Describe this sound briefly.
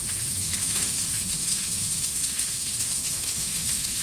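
Heavy monsoon rain falling steadily on flat brick roofs and standing water, an even hiss with a low rumble underneath.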